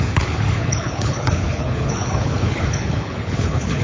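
A basketball bouncing on a gym court, with one sharp bang about half a second in and a few lighter bounces soon after. Short high squeaks, typical of sneakers on the court, come and go over a steady low rumble from the hall.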